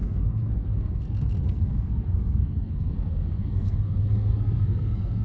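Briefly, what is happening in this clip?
A car driving along: a steady low rumble of engine and road noise.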